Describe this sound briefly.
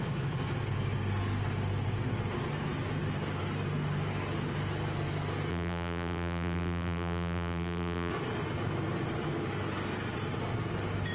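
A small tourist train's engine running steadily as the open carriage rolls along, a constant low drone.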